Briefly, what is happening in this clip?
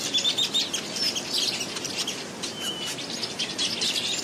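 Weaver birds chattering.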